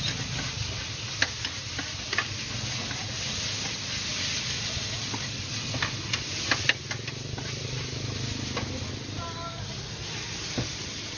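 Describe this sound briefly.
Noodles and bean sprouts sizzling on a large round flat griddle pan while a metal spatula scrapes and clacks against the pan as they are stir-fried, with irregular sharp knocks over a steady sizzle.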